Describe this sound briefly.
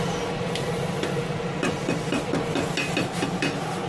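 Stainless steel cookware clattering on a gas stovetop: a quick run of about eight light taps.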